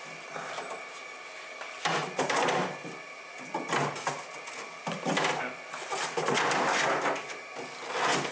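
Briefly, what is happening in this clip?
Hard plastic frunk tub and trim panel being handled and pushed into place: irregular knocks, rattles and scraping.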